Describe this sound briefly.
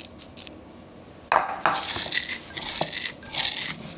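Dried oregano, sage and thyme leaves crackling and rustling as they are crumbled by hand into a small glass jar, with light glass clinks.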